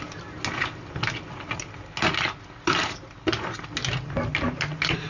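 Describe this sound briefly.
Mussel shells clicking and clacking against each other and the pan as they are stirred with a metal spoon, in irregular sharp knocks.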